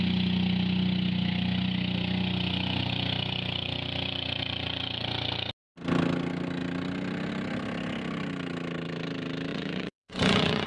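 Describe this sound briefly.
Small boat engine running steadily as a wooden river boat moves under way, over the rush of water.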